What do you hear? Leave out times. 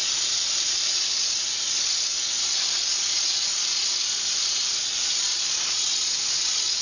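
Raptor bed liner spray gun fed by an air hose, spraying in a loud steady hiss. The hiss stops when the trigger is let go.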